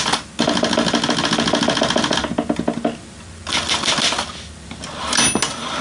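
Manual typewriter typing: a quick, steady run of keystrokes for about two seconds, then a pause, a shorter cluster of strokes, and a few sharp strokes near the end.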